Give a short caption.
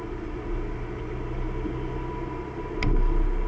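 Car driving slowly, heard from inside the cabin: a steady low road and engine rumble with a faint steady whine.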